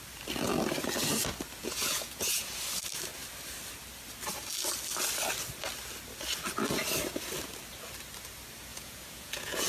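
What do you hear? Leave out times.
Hands turning a cardboard box over: quiet scrapes and rustles of cardboard with a few light taps, in several short bursts.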